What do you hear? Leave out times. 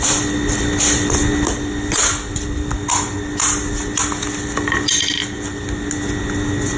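Small hammer knocking on a large cooked crab's very hard shell to crack it.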